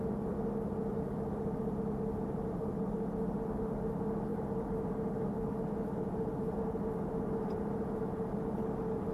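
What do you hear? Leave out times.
Steady mechanical drone with a constant low hum that does not change.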